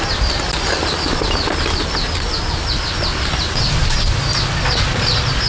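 A bird calling over and over in short, high, falling chirps, several a second, with a few clicks and a low knock about three and a half seconds in as the charred banana-trunk wrapping holding the fish is lifted off the charcoal and set down.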